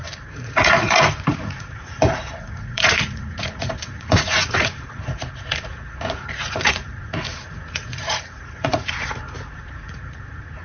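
Card stock and paper being handled and pressed together: a string of short, irregular rustles and light taps, the loudest a sharp rustle about a second in.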